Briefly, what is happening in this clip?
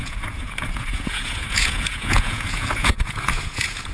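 Avalanche snow rushing continuously around a skier being carried down in the slide, with several sharp knocks and scrapes from skis and gear against the moving snow.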